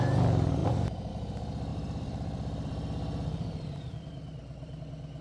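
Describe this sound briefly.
Harley-Davidson touring motorcycle's V-twin engine running at a low, steady throttle while the bike is ridden slowly through tight turns.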